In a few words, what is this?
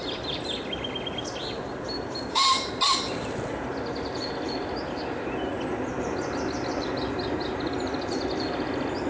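pheasant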